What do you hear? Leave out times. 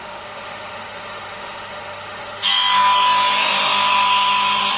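HAFFNER AF 363 end milling machine: the motor runs with a steady low hum.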